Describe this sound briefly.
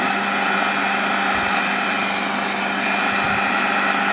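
Homemade regenerative shortwave radio receiver on its 12–18 MHz coil, giving a steady rush of static with a constant hum through its loudspeaker.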